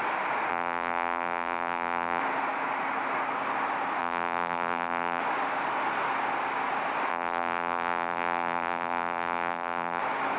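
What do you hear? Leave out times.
Motorcycle cruising at highway speed through a road tunnel.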